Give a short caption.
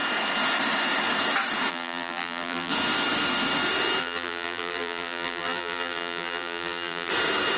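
Burner of a homemade metal-melting furnace running at full fire.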